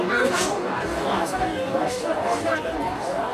The sounds of lunch time at Donatellis